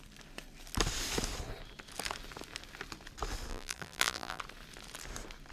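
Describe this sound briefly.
Hands crushing reformed gym chalk mixed with glitter, the chalk crunching and crackling as it crumbles and the powder falls.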